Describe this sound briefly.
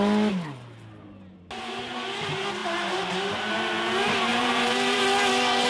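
Drift cars' engines held at high revs and swooping up and down under throttle, with tyres squealing and skidding.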